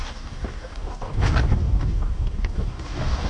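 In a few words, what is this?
rowing oars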